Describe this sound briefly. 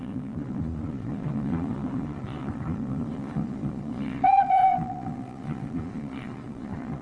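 Steam branch train, a small LBSC A1X Terrier tank engine with its coaches, running with a steady rumble of wheels on the rails.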